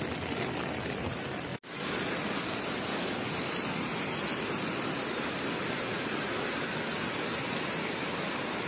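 Steady rushing roar of a muddy flash flood torrent pouring over a road. The sound drops out for an instant about one and a half seconds in, then the same steady rush carries on.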